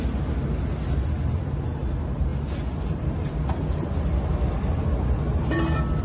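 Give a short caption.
Steady low rumble of road traffic and motorbikes passing.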